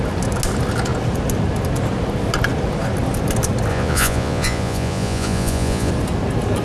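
Scattered small clicks and ticks of push-on wire connectors and leads being handled and fitted at the furnace's gas valve, the sharpest about half a second in, over a steady low background noise.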